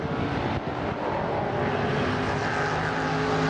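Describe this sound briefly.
Racing car engines running hard, with several long falling sweeps in pitch as cars pass and ease off. There are brief dropouts where the footage is cut.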